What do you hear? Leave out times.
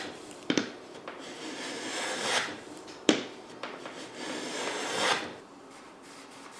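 Hand plane shaving a thin strip of wood in about three long rasping strokes, with sharp knocks between them.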